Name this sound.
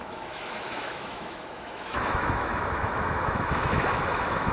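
wind and surf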